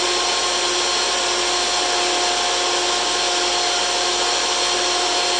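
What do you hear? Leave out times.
DeWalt benchtop thickness planer running, its motor whine pitched lower while a board feeds through the cutterhead under load.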